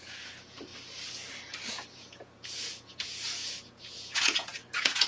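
Playing cards being drawn from a shoe and slid across a felt blackjack table: a series of short, soft swishes, then a few sharp clicks near the end.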